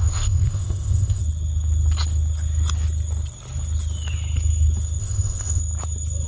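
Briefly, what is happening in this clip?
Forest ambience: a steady high-pitched insect drone over a low rumble of wind on the microphone, with scattered clicks and rustles.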